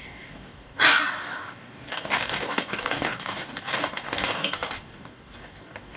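Biting into and chewing a crunchy double-cream Oreo biscuit close to the microphone. A single loud crunch comes about a second in, then about three seconds of dense crackly chewing that stops about five seconds in.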